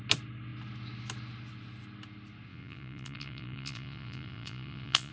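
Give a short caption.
Small clicks and taps of plastic model parts and light wiring being handled.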